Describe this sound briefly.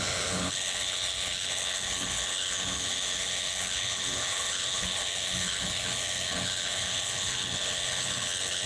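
Dr. Pen electric microneedling pen running with a steady motor buzz as its needle cartridge is worked over the skin, with a faint, uneven lower pulsing underneath.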